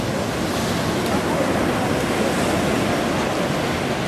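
Ocean surf breaking and washing across a flat rock shelf, a steady rushing noise.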